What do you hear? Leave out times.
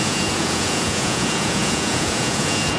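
Loud, steady rushing machine noise with a thin high whine running through it.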